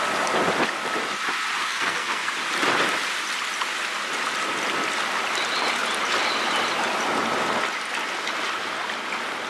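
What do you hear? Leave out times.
Steady rush of river water washing and splashing.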